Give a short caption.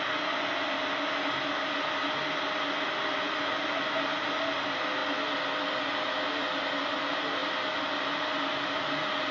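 Epilog Mini 24 CO2 laser cutter running while cutting 3 mm wood.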